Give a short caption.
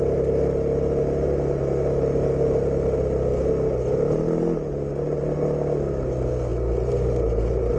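Honda XR600's single-cylinder four-stroke engine running steadily under way, heard from a camera mounted on the motorcycle.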